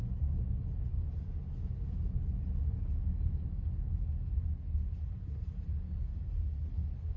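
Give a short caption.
Steady low rumble of a car's engine and tyres heard from inside the cabin while driving slowly on a narrow paved road.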